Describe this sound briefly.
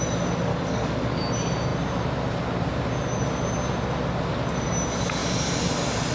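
Diesel multiple-unit railcar's engines running steadily as the unit creeps slowly along the shed road, with faint short high squeaks.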